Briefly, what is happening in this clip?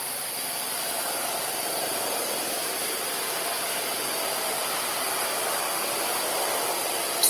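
Outdoor woodland ambience: a steady high-pitched insect drone, with scattered short bird chirps.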